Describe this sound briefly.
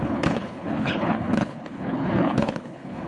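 Aerial fireworks display.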